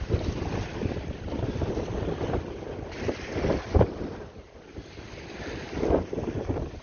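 Wind buffeting the microphone over waves washing at the shore, in uneven gusts with a brief louder gust about three and a half seconds in.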